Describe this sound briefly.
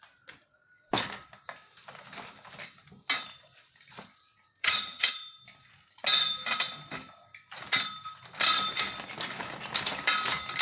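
Homemade hand-cranked sheet-metal rolling machine (roller bender) clanking and rattling as its handwheel and gears are worked, metal knocking on metal with a ringing tone.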